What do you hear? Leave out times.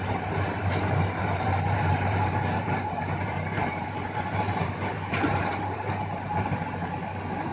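Crawler-mounted rotary drilling rig boring a pile hole.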